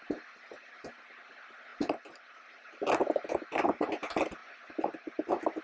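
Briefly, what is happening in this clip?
Typing on a computer keyboard: a few separate clicks.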